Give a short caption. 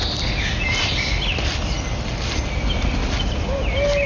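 Birdsong.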